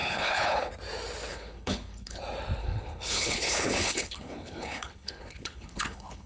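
Eating spicy instant noodles: slurping and chewing, with a few sharp clicks of chopsticks against the metal pot.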